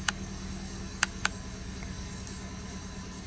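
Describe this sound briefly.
Plastic keypad buttons of a Foxwell BT-715 battery analyzer clicking as they are pressed to page through test results.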